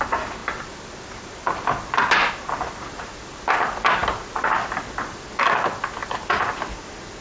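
Small Minnesota Spatial Relations Test blocks being picked up and dropped into the cut-out slots of a formboard. Short clusters of light knocks and clatters come every second or two.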